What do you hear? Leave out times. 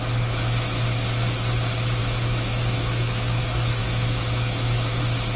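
Hot air rework station blowing a steady hiss of air over a small chip to solder it onto a laptop logic board.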